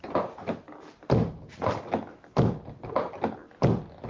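Abarth 595 door being pushed shut again and again, thudding against its latch without catching. There are three heavy thuds about a second and a quarter apart, with lighter knocks between them. The door will not latch with the newly fitted striker reinforcement tightened down.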